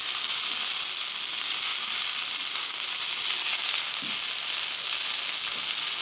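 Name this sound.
frying fish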